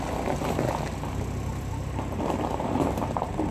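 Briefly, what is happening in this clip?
Volkswagen T25 Transporter engine idling after a cold start, a steady low running note.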